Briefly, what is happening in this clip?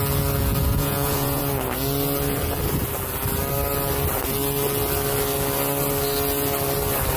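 Cordless electric string trimmer running at a steady pitch.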